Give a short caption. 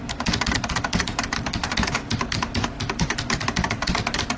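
Rapid keyboard typing: many quick, irregular clicks.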